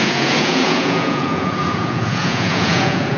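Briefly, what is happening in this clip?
Demolition derby cars' engines running and revving together in a steady, loud din.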